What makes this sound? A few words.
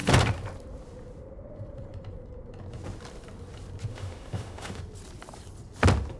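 thud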